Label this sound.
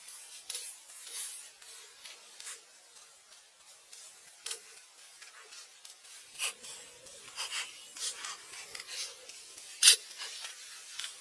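scratching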